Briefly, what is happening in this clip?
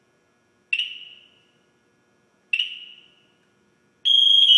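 PASS (personal alert safety system) alarm on a Scott SCBA.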